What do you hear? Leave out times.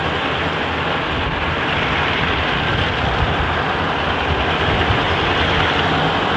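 GM-EMD diesel-electric locomotives at the head of a loaded grain train approaching slowly, their engines' steady low drone growing louder as they draw near.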